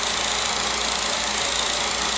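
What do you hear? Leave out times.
16mm film projector running, an even mechanical noise that holds steady throughout.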